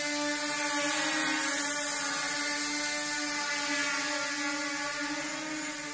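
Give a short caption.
Autonomous inventory quadcopter drone flying, its caged propellers giving a steady buzzing whine over a rushing hiss. The pitch wavers slightly as it manoeuvres.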